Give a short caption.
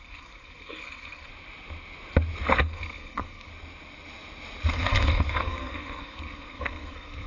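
Ocean water sloshing and splashing against a surfboard-mounted camera as whitewater from a breaking wave washes over the board, with rough low buffeting on the microphone.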